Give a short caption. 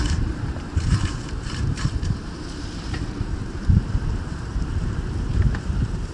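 Wind rumbling on the microphone of a camera riding on a moving bicycle.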